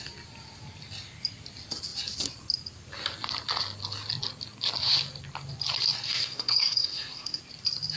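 A cat crunching dry kibble close to the microphone: a quick run of crisp crunches, several a second, from about two seconds in until near the end.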